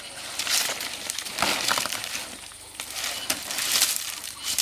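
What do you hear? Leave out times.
Fan palm leaves rustling, crackling and swishing in repeated irregular bursts as they are dragged and laid over a bamboo roof frame for thatch.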